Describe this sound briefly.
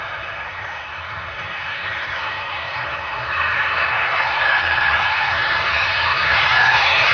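Boeing 787-8's twin Rolls-Royce Trent 1000 turbofans on a takeoff roll. The engine roar and high fan whine grow steadily louder as the aircraft rolls toward and past the listener.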